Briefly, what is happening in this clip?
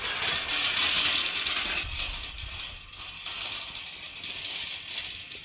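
Old rusty iron-wheeled hand-cart frame rattling and clattering as it is pulled over dry ground.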